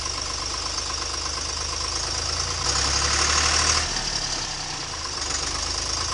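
Fendt 200-series tractor's diesel engine running as the tractor drives, heard from inside its cab. About two and a half seconds in it swells louder for a little over a second, then eases back and runs on steadily.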